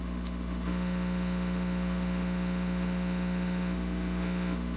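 A steady low hum with many evenly spaced overtones. It swells louder about a second in and drops back in two steps near the end.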